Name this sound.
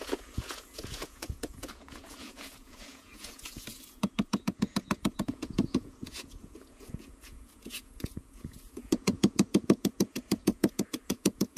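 machete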